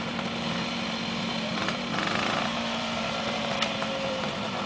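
Trials motorcycle engines running at low revs, with a short throttle blip about two seconds in and a single sharp click shortly before four seconds.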